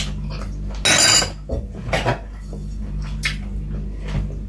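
Dishes being handled: a ceramic plate and utensils clatter, loudest in one longer scrape a little over half a second in, with a few lighter clinks after.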